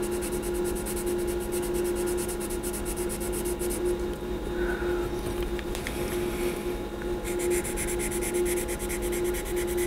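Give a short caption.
Fine-grit abrasive paper rubbing in rapid short strokes on a clarinet's thumb rest, sanding it down flush with the wood.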